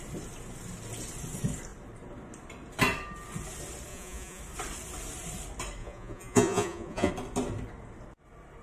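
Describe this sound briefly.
Kitchen sink clatter: a few sharp knocks and clinks of dishes and cutlery against a stainless-steel sink, with water running in short spells. Under it is a steady low background hum.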